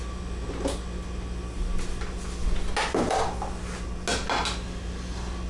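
A few sharp clicks and knocks of kitchen items, such as seasoning containers, being handled and set down on a counter, over a faint steady low hum.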